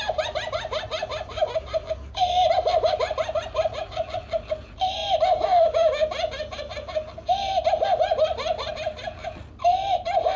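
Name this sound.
talking doll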